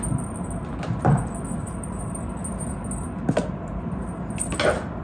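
Kittens playing: four light knocks and clicks, the loudest about a second in, over quiet room noise with a faint high steady whine that stops about four and a half seconds in.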